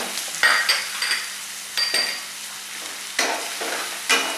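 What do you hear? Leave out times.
Chopped onion sizzling in hot oil in a stainless steel frying pan, with a steel ladle scraping and clinking against the pan as it is stirred.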